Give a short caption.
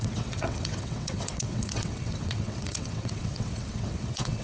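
Wood fire crackling in an outdoor fire pit: irregular sharp pops.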